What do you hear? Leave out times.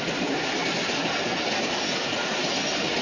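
Coaches of a fast express passenger train passing close by, steel wheels running over the rails in a loud, continuous rolling clatter.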